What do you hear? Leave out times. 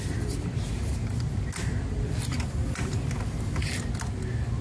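A few sharp, irregularly spaced metallic clicks over a low steady hum.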